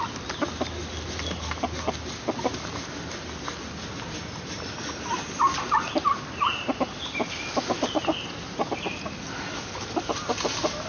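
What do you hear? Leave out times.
Domestic hens clucking, with many short calls overlapping.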